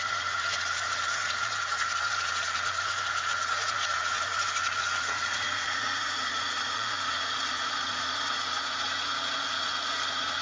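Electric centrifugal monoblock water pump test-running after its motor was rewound, a steady hum with a high whine, while water gushes from the outlet hose and splashes into a tank.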